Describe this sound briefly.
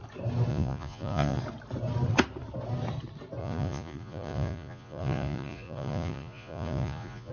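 Brastemp Total 9 kg top-loading washing machine agitating a soapy load.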